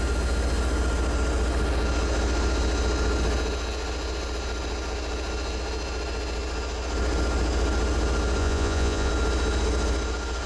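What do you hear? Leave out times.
MBTA commuter rail train: a diesel locomotive running and bi-level coaches rolling past, a steady heavy low rumble with a thin high whine above it that swells and eases.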